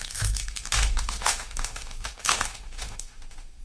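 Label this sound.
booster pack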